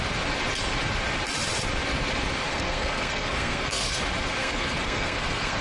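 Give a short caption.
TIG welding arc from an Everlast POWERTIG 255EXT, run at low amperage with the foot pedal only lightly pressed: a steady soft hiss.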